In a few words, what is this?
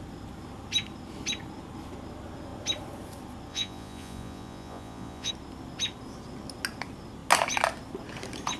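chirps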